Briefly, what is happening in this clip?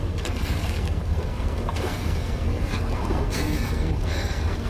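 Water lapping and sloshing close to the microphone, with a steady low wind rumble on the mic.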